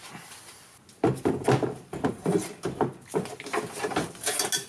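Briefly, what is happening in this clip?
Clinking and clattering of hand tools and metal parts being handled, in two runs of quick knocks with a short lull between them.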